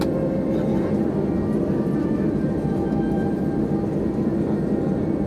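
Jet airliner engines running at idle during taxi: a steady, even rumble with faint thin whining tones above it and one short click just after the start.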